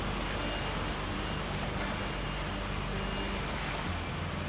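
Heavy diesel engines running steadily, from a truck and a wheel loader.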